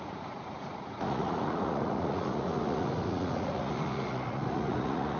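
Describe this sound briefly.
Scania K360iB coach's engine running as the coach moves off slowly.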